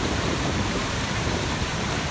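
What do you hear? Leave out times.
Steady rushing and splashing of the Grand Cascade fountains: many water jets, among them the tall Samson fountain jet, falling back into the basin and pouring down the cascade steps.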